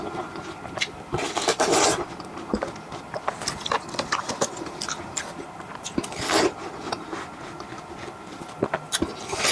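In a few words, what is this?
eating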